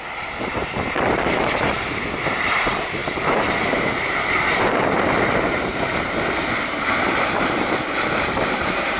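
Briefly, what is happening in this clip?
Boeing 787 airliner's GEnx turbofans passing low overhead on landing approach.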